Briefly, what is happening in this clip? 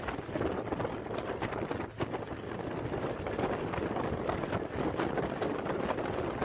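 Strong wind buffeting the microphone over water rushing past at speed: steady, loud noise with no let-up.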